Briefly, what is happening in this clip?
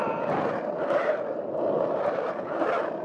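Skateboard wheels rolling over asphalt, a steady rough rumble.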